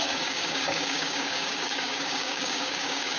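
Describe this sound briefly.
Sliced onions, green chillies and ginger-garlic paste sizzling steadily in hot oil in a steel pot.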